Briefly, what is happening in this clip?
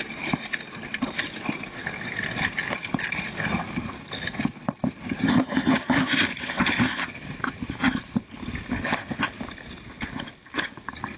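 Dog sled pulled by a team of huskies over snow: the runners scraping and the sled frame clattering, with many quick knocks and clicks that rise and fall in strength.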